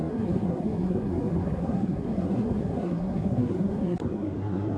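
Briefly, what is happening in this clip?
LET L-410 turboprop engines heard from inside the cabin, running steadily with a low propeller drone.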